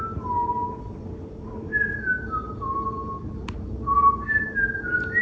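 Someone whistling a tune: short held notes stepping downward in falling phrases, each phrase starting high again. A single sharp click about three and a half seconds in.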